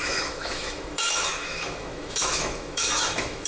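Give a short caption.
A metal spatula scraping and clinking against a stainless steel pot, stirring sugar into soaked apricots in syrup. There are about seven irregular strokes.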